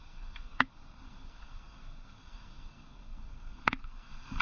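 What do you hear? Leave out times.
Skis carving through soft, slushy spring snow: a swishing hiss that swells with each turn, with scattered sharp clicks and knocks and a low wind rumble on the microphone.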